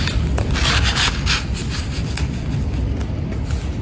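Soft rustling and sliding of paper as a small card is handled and tucked into a paper pocket of a handmade junk journal, with a light tap about two and a half seconds in.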